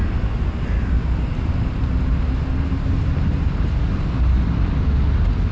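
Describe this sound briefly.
Steady low rumble of wind buffeting the microphone over distant road traffic, with faint voices of passers-by.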